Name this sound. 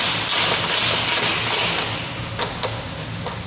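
ratchet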